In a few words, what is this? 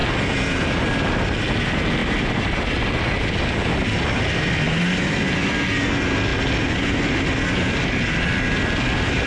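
snowmobile engine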